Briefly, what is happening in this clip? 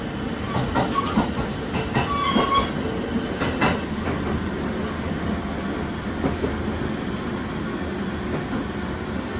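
Train toilet flushing after its push button is pressed.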